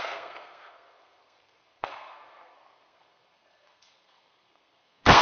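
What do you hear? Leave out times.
M4-style scoped rifle firing.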